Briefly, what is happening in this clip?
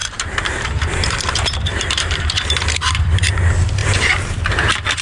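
Handling noise of a large metal rope gaff and its rope against a metal railing and chain-link fence: scattered sharp clicks and metallic clinks, over a low rumble.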